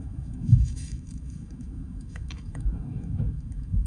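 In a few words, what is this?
spring bar tool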